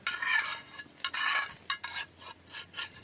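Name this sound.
dishes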